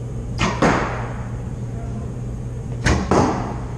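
Two recurve bow shots about two and a half seconds apart, each a quick double crack a quarter second apart: the string released, then the arrow striking the target.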